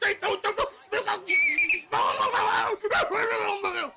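A man's excited vocal exclamations: a quick run of short 'oh' cries, then a long strained shout. About one and a half seconds in there is a brief shrill, wavering squeal.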